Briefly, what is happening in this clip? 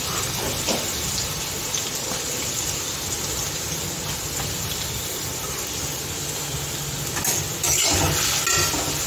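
Chopped onions sizzling in hot oil in a kadai, a steady hiss.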